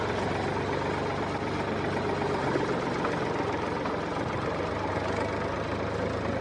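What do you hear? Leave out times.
A diesel-type engine idling steadily with a low hum, like a tractor engine.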